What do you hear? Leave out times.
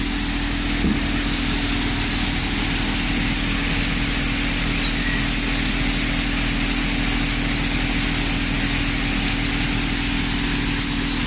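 Basket-model grain thresher running steadily while threshing green gram (moong) plants.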